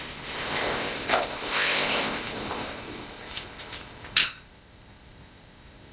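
Rustling of a jacket and handling noise as a person turns and picks up a long-nosed utility lighter, with one sharp click about four seconds in.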